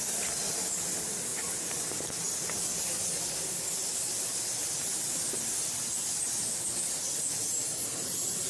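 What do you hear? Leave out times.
A steady high-pitched hiss, fairly loud.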